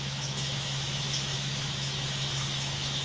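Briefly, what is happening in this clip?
Steady electric motor hum with a constant hiss, running evenly and unchanged throughout.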